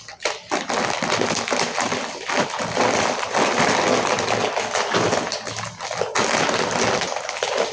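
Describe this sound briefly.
Plastic courier mailer bag crinkling and rustling irregularly as it is opened by hand, with the clothing in its clear plastic packet being pulled out of it.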